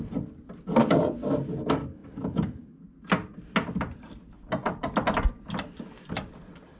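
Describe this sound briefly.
Irregular clicks, knocks and rattles of metal parts handled by hand as a custom steering shaft piece is worked into place through the firewall.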